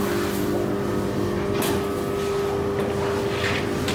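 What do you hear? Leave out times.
A long wooden oven peel scraping and knocking against the metal sheet at the mouth of a stone oven as flat pide dough is slid in. There are a few scattered scrapes and taps over a steady hum.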